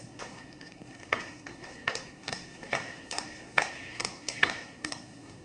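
A golden conure tapping at a small mirror and wooden tabletop with its beak and feet as it dances: a dozen or so sharp, uneven taps.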